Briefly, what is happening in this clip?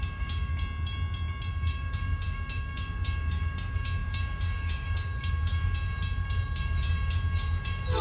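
Railroad grade-crossing bell ringing with evenly repeated strokes over a low rumble that grows louder as a Great Lakes Central Railroad train approaches.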